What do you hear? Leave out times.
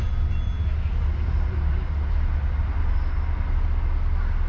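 Service bus on the move, heard from on board: a steady low drone of engine and road noise.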